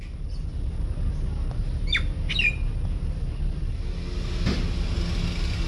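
Two short, harsh bird squawks about half a second apart over a steady low rumble, with a single knock a couple of seconds later.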